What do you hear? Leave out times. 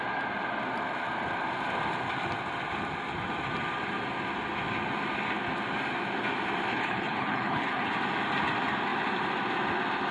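Aebi TT270 slope mower's engine and its Alamo flail mower running steadily while cutting tall grass.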